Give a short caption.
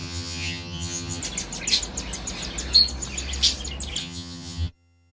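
Newly hatched parrot chicks begging in the nest: a fast, steady run of short, high peeps, over a faint low hum.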